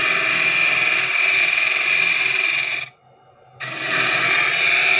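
Homemade hollowing tool cutting heavily into the end grain of a palm-wood blank spinning on a wood lathe: a loud, steady scraping hiss of wood being torn away. The cut breaks off for under a second a little past halfway, then resumes.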